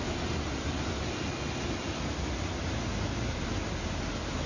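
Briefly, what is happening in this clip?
River water cascading over stepped rock ledges in small falls, a steady, loud rush of white water.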